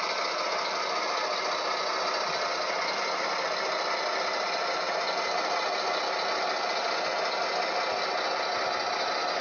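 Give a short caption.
Radio-controlled model construction machines running, a mining dump truck driving and manoeuvring: a steady mechanical whirring rattle with no deep bass.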